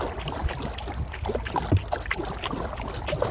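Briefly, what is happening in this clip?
Kayak paddling: paddle blades dipping and water trickling and dripping off them in a steady splashing.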